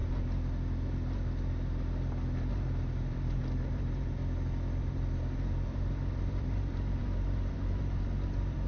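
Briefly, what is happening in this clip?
BMW R1200GSA's boxer-twin engine running at steady revs while riding, heard from on board the bike, with an even rush of wind and road noise underneath.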